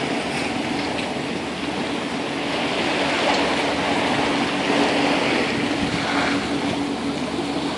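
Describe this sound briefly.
Shallow lagoon water lapping at a sandy shore, an even wash of noise, with a steady low hum underneath.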